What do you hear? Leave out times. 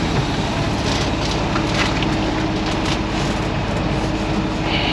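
Semi-truck's diesel engine idling steadily while it warms up, heard from inside the cab as an even low hum.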